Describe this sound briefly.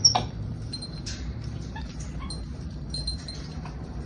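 Capuchin monkeys giving short, high squeaks and chirps while moving about a wire cage, with a few sharp knocks.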